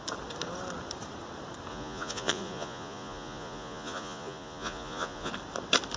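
Small clicks, ticks and rustles of a treeless saddle, its girth fittings and a lead rope being handled, over a steady outdoor background hiss; a couple of sharper clicks near the middle and near the end.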